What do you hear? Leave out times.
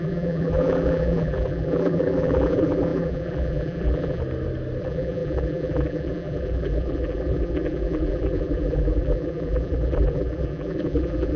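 Lotus Elise S1's mid-mounted Rover K-series four-cylinder, heard from inside the cabin, running at moderate revs down a twisty road.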